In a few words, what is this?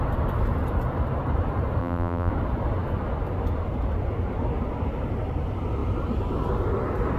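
ambient noise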